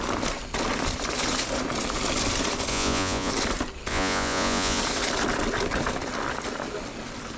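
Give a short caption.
Mountain bike riding down a dirt singletrack trail: a steady rush of tyre and wind noise with occasional sharp clatters of the bike over roots and rocks.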